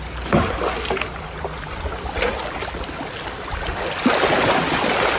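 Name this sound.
river water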